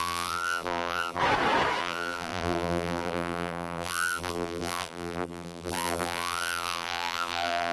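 5-inch FPV freestyle quadcopter's Hypetrain 2306 2450kv brushless motors whining, the pitch rising and falling again and again with each throttle punch and flip, heard from the drone itself over a rumble of wind on the microphone.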